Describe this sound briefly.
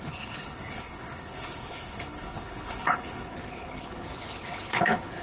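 Chef's knife cutting through a romaine lettuce heart and striking an end-grain wooden cutting board.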